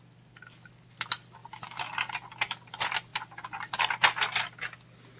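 Crinkling and crackling of aluminum foil and painter's tape as a canvas is pulled up off wet acrylic paint: a few scattered clicks at first, then a dense run of crackles from about a second in.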